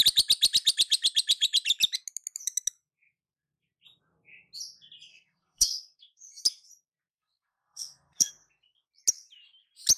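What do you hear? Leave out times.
Lovebird's chattering trill (ngekek).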